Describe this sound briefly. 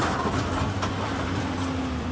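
An engine running steadily nearby, a low hum with a held tone above it, under a broad rushing noise.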